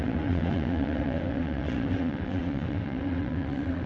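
Bombardier Innovia ART 200 metro train running, heard from inside the car: a steady motor tone over the rumble of wheels on the track.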